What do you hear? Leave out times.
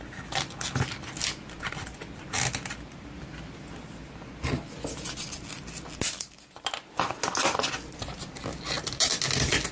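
Small pieces of sususkkang craft stick being handled and pressed onto paper: irregular rustling, scratching and light clicks.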